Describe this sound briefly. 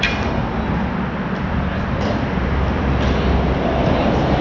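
Steady low rumble with about five sharp clacks scattered through it.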